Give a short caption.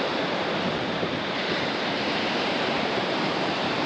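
Surf breaking on a sandy beach: a steady, even rushing of waves, with wind blowing over the microphone.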